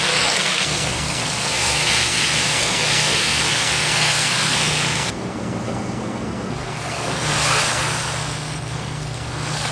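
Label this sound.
frying pan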